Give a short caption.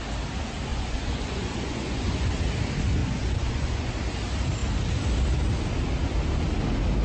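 Steady hiss of heavy rain and tyres on a wet road.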